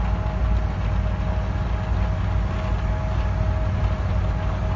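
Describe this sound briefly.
Larue 7460 snowblower's 450 hp Allis-Chalmers engine running under load while throwing snow into a dump truck alongside. A steady deep drone with a high whine over it, growing gradually louder as the machine comes closer.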